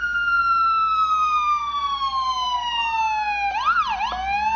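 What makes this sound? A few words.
siren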